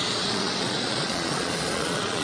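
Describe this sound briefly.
Upright vacuum cleaner running on carpet: a steady motor hum with a constant rush of air, shifting slightly in tone as it is pushed back and forth.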